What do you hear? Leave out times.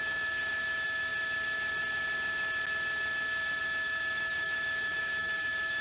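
Steady electrical hum and whine.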